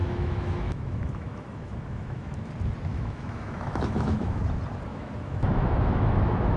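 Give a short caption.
Outdoor ambience in several short shots.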